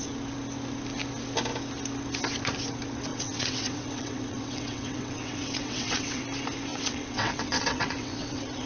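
Papers rustling and light handling clicks at a desk, coming and going in short clusters, over a steady low electrical hum.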